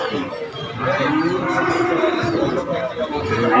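Cattle mooing: one long, steady moo starting about a second in and lasting about two seconds, then a louder moo beginning near the end.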